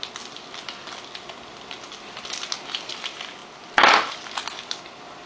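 Light clicks and crackles of kitchen prep, with one sharp knock about four seconds in.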